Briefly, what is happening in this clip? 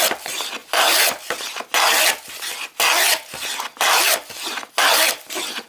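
Scrub plane taking heavy cuts on a board, its blade set well out.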